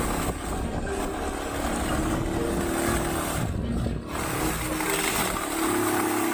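Small motorcycle engine running while riding, its note dropping and picking up again as the rider eases off and opens the throttle, with a brief dip about four seconds in.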